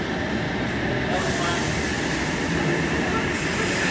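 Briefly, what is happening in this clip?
Sydney Trains Waratah electric train pulling out of an underground platform.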